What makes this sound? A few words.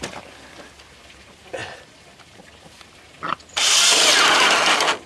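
drill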